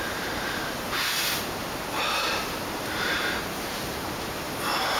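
A man's forceful breaths through the nose with exertion during exercise: four short, sharp exhalations about a second or more apart.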